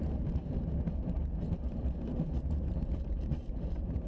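Steady low rumble inside a Duo Discus glider's closed cockpit on the runway, with a few faint rattles.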